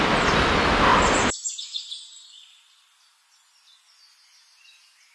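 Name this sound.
ambient noise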